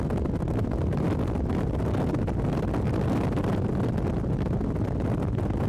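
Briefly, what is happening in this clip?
Strong wind blowing across the camera microphone: a loud, steady, low rushing noise with no let-up.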